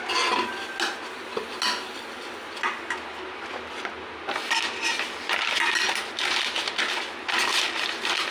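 A stainless steel bowl wiped out with a cloth, with a few sharp clinks and knocks against the metal, then a sheet of paper rustling and crinkling as it is pressed into the bowl from about four and a half seconds in.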